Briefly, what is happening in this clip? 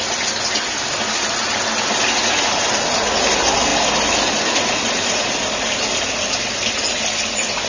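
Steady, soft wash of running or falling water, an even trickling sound with faint scattered ticks.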